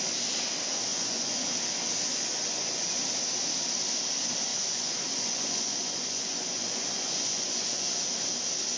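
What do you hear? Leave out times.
Plastic blow-moulding machine running: a steady loud hiss and hum with a high whine on top.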